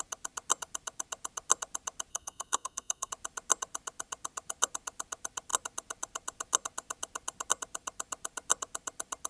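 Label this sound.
watch movement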